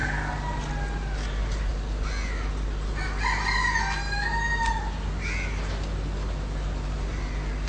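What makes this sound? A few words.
rooster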